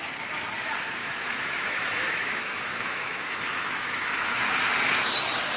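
Steady watery hiss of traffic on a waterlogged road, tyres running through standing water. It swells as a truck passes close by and drops away about four and a half seconds in.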